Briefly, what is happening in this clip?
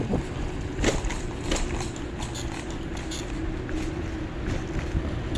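Electric scooter riding along a wooden boardwalk: a low rumble and rattle of the wheels running over the boards, with a faint steady hum.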